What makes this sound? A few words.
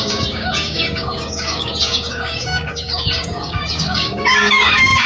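rooster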